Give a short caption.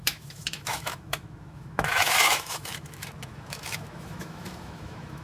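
A ratchet wrench clicking and knocking on the 14 mm oil drain plug of a Lexus IS300's oil pan as the plug is loosened.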